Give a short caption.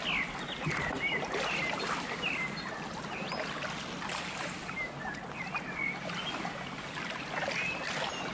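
Small waves lapping and trickling at the lake shore, a steady gentle splashing with scattered faint clicks and knocks.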